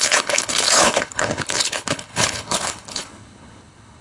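Foil trading-card pack wrapper being torn open and crinkled by hand: a rapid, irregular crackle, loudest about a second in, that stops a little after three seconds.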